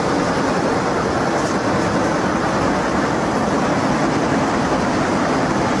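Needle punching machine of a nonwoven felt line running: a loud, steady mechanical noise that holds without a break.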